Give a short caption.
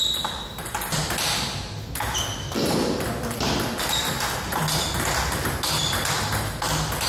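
Table tennis rally: the ball clicks back and forth, struck by the paddles and bouncing on the table, several hits leaving a brief high ping.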